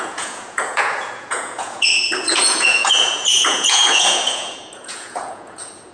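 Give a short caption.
Table tennis rallies: the plastic ball clicking sharply off the paddles and the table in quick alternation, in three runs of play with short pauses between points.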